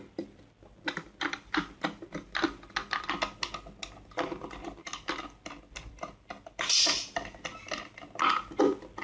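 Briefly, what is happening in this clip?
Hands handling and fitting white plastic socket fittings on a wooden board: irregular plastic clicks, taps and scraping rustles, with a few sharper knocks.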